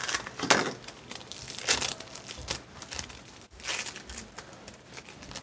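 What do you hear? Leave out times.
Blue floam, slime packed with tiny foam beads, being squeezed and kneaded in the hand, crackling in short irregular bursts.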